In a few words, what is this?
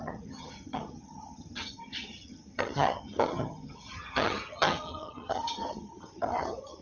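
spatula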